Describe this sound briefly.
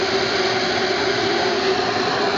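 Model jet turbine of a Skymaster RC Hawk running on the ground with a steady rushing roar.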